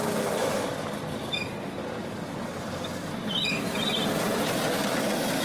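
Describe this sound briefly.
Small gasoline engine of a homemade mini semi truck running while the truck is driven.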